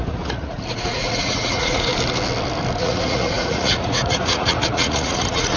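Heavy spinning reel and line working under load from a hooked hammerhead shark: a steady rasp, with a quick run of about eight even clicks about four seconds in.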